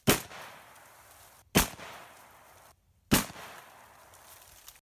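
Three shots from a Mossberg JM Pro 12-gauge shotgun, about a second and a half apart, each with a short echoing tail. The sound cuts off abruptly near the end.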